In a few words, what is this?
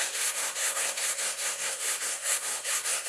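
sanding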